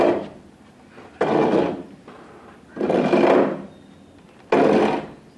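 Hand-turned iron pump auger boring through an oak trunk: four turning strokes of the bit grinding in the wood of the bore, about one and a half seconds apart.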